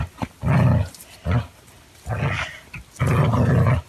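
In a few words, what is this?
dog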